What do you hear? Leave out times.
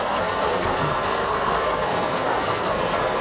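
Lottery ball draw machine running: numbered balls clattering and tumbling in the mixing chamber, a steady dense rattle and rush.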